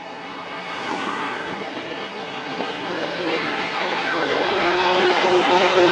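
JR 117 series electric multiple unit running past on the line, its noise growing steadily louder as it comes closer, with a steady hum running under it from about three seconds in.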